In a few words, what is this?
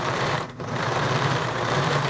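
sewing machine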